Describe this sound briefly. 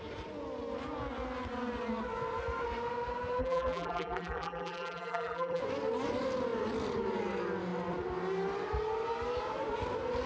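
Formula 1 cars' 2.4-litre V8 engines running at high revs on track. Their engine notes fall and rise in pitch through gearshifts and corners, with more than one car heard at once.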